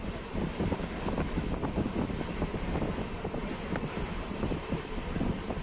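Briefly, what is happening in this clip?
Express passenger train running along the line: a steady rumble and rattle from the moving coach, with many short irregular clatters from the wheels on the track.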